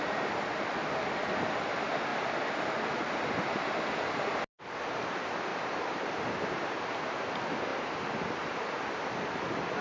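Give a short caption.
Rushing water of a flooded mountain river.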